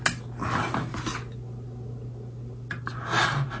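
Hard plastic model-kit parts being pressed into their sockets and handled: a sharp click just after the start with scratchy rubbing for about a second and a half, then another click and a short rustle about three seconds in, over a low steady hum.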